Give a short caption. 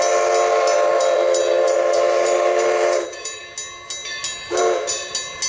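Everett Railroad No. 11, a 1920 ALCO 2-6-0 Mogul steam locomotive, sounds its chord steam whistle for a road crossing: two long blasts with short toots between them, each blast held steady on several notes.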